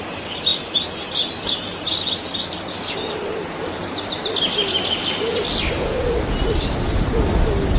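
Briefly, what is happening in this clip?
Osprey calling.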